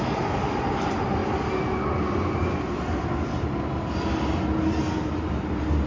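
MTR M-Train running underground: a steady, dense rumble with a faint whine.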